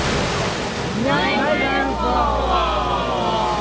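Niagara's Horseshoe Falls: a steady rush of falling water. From about a second in, voices call out over it in long, gliding tones.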